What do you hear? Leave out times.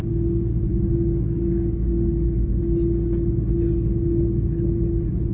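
Airbus A330-300 turbofan engines at taxi power, heard from inside the cabin over the wing.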